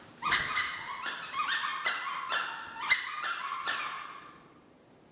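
Chihuahua puppy chewing a plush squeaky toy, its squeaker squeaking again and again, about two squeaks a second, then stopping near the end.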